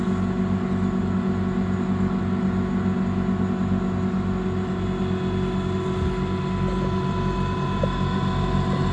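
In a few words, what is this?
rotary snowplow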